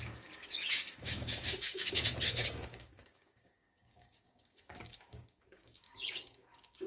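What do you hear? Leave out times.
Caged budgerigars chirping in short, sharp calls throughout.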